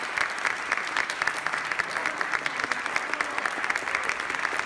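Audience applauding steadily: a dense, continuous patter of many hands clapping.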